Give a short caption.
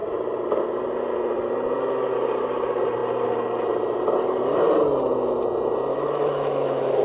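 Large radio-controlled monster truck running, a steady pitched engine-like drone that rises and falls with the throttle. It drops out briefly, comes back for a long run.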